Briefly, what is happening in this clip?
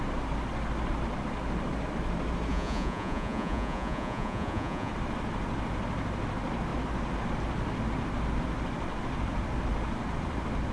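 Steady low rumbling background noise with a faint steady hum, unbroken and with no distinct events.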